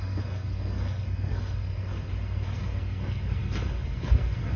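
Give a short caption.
Footsteps on a concrete floor over a steady low hum.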